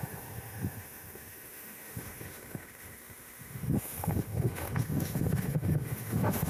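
Mountain bike being ridden on a dirt trail: quiet tyre and riding noise at first, then, from about three and a half seconds in, a run of rattles and knocks as the bike clatters over rough ground.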